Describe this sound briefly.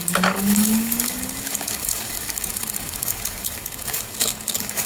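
Kitchen cloth rubbing and scraping at old sticker residue on a hard plastic toy car body, with fingertips picking at the surface: irregular small scratches and clicks.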